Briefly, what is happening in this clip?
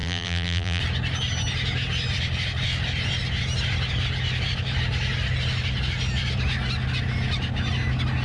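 A flock of gulls squealing and calling as they crowd in for thrown bread, over a steady low mechanical hum.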